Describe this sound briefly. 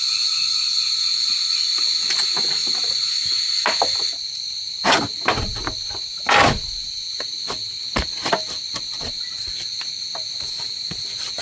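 Crickets chirring in a steady high-pitched chorus.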